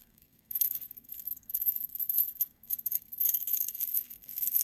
Sound effects > Objects / House appliances
Chain Drop
Small suite of a chain I have falling. A little quiet so you may want to raise the volume
Drop, Metal, Chain